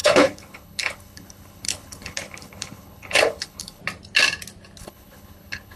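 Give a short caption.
Screwdriver turning the mounting screws of a CPU cooler into a motherboard: irregular clicks and scrapes.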